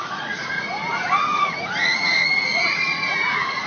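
Many riders screaming together on a swinging, spinning carnival thrill ride, long high screams overlapping one another.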